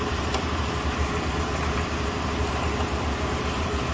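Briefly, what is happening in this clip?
Steady low mechanical drone of running workshop machinery.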